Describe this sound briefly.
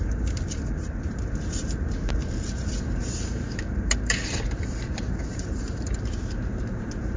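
Car cabin noise from inside a moving car: a steady low rumble of engine and road, with a few short light clicks and rustles scattered through it.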